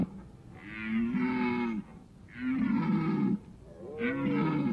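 Red deer stag roaring in the autumn rut: four long roars of about a second each, with short gaps between them.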